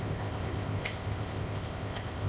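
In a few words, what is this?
chopsticks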